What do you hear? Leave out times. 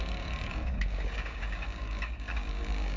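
Citroën 2CV cross car's air-cooled flat-twin engine racing hard, heard from inside the stripped cabin, its pitch rising and falling with throttle and gear changes over a steady low rumble.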